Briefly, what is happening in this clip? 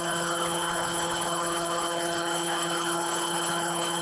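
Model boat's HK 2842 water-cooled brushless electric motor whining steadily at speed.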